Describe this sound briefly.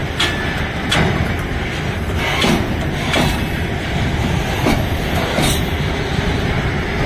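Container flat wagons of a freight train rolling slowly past, wheels clicking and knocking irregularly over the rail joints.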